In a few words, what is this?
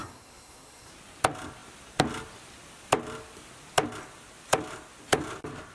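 cleaver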